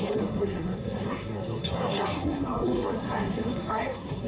erbach, rheinallee: weinstube - the city, the country & me: wine tavern
wine tavern "maximilianshof" of the wine-growing estate oetinger
the city, the country & me: october 17, 2010
Eltville am Rhein, Deutschland, October 2010